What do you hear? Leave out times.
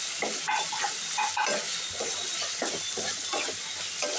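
Onion-tomato masala with spices sizzling as it fries in oil in a kadhai while a wooden spatula stirs and scrapes it, with frequent sharp knocks of the spatula against the pan.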